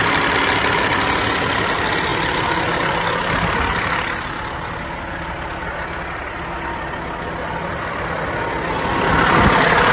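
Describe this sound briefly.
Caterpillar diesel engine of a 2007 Peterbilt 357 truck idling steadily, heard up close at the open engine bay.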